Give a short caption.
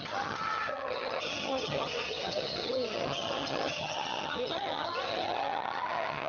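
Basketball game sound in a gym: overlapping, unintelligible voices of players and spectators, with the ball bouncing on the hardwood court.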